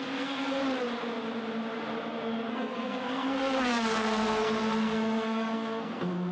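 Turbocharged race car engine at high revs passing by. The pitch climbs, peaks and drops about three and a half seconds in as the car goes past. Near the end the sound switches abruptly to a different steady engine note.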